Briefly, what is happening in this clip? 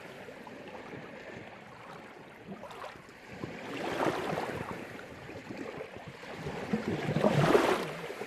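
Small sea waves lapping and breaking at the water's edge, washing over fine pebbles and shell grit.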